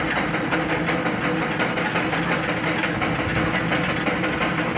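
1913 Geiser Peerless Model R steam traction engine under steam for the first time in about 17 years, running and driving along: a steady, dense mechanical noise with fast even beats.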